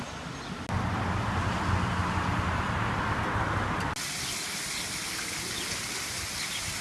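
Town street ambience: traffic noise with a low steady hum, loudest from about a half to four seconds in. The background then changes abruptly to a brighter hiss, and drops again near the end.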